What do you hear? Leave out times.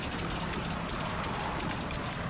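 Wooden pestle pounding in a clay mortar while a spoon turns papaya salad: a quick, uneven run of knocks and scrapes over a steady low hum.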